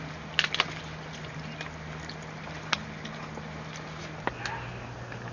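Beef bone broth poured from a plastic retort pouch into a shallow hot-pot pan, with a few sharp crinkles from the pouch.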